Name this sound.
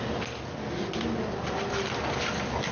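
clicks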